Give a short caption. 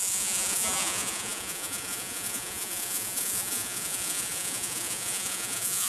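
Automatic wire mesh panel welding machine (3-6 mm wire) running.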